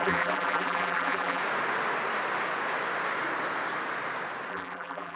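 A large audience applauding steadily, the clapping dying away near the end.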